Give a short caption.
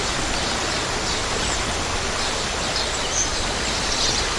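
Creek water running steadily.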